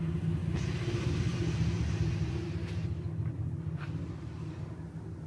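A steady low mechanical hum and rumble. Rustling handling noise rises over it from about a half to two and a half seconds in, followed by a couple of faint clicks.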